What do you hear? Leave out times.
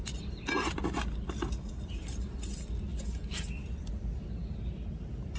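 Small hand shovel digging and scraping through potting soil in a flower pot, with gritty scrapes and light clinks.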